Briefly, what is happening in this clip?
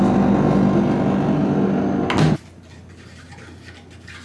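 A plastic takeout container knocks against a refrigerator shelf as it is pushed in, over a steady electrical hum.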